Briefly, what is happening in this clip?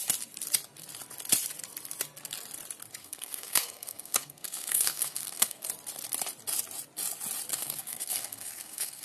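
A black plastic courier mailer being torn open and crumpled by hand.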